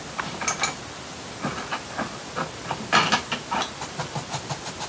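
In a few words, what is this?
crayon on paper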